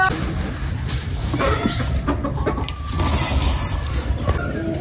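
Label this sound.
rooster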